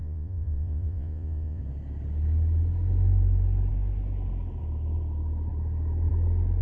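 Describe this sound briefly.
Ford Focus ST225's turbocharged five-cylinder engine and exhaust giving a deep, low rumble as the car drives around.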